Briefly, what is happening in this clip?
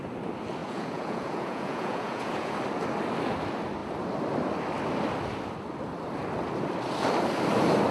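Ocean surf: waves breaking and washing in as a steady rushing.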